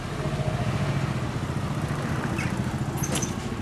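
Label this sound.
vehicle engine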